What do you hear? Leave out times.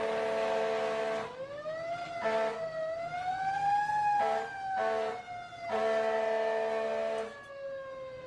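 Fire engine siren wailing up and down.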